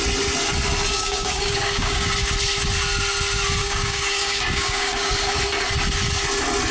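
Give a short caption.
Vax wet-and-dry vacuum cleaner running steadily with a constant motor whine, its hose gurgling as it sucks the remaining diesel and muck out of a fuel tank.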